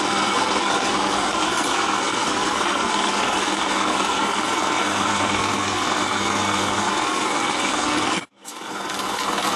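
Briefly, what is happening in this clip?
Film projector running: a fast, steady mechanical clatter.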